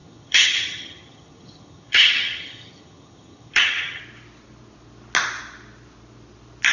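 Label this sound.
snaps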